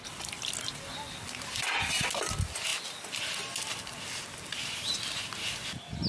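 Hands squeezing and mixing flour and water into dough in a stainless steel bowl: crumbly crackling and scraping, loudest in a cluster about two seconds in.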